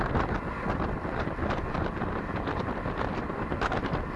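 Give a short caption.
Wind rushing over the microphone of a camera mounted on a moving road bike, with frequent small clicks and rattles throughout.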